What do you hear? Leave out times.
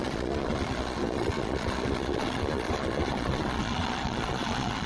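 A John Deere 6195R's six-cylinder diesel working under load as it pulls a Kverneland Vari-Width reversible plough past.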